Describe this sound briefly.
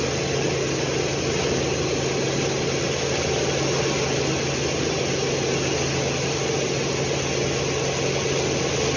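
Helicopter in level flight heard from on board: a steady, unbroken drone of engine and rotor, a constant low hum under a broad rushing noise.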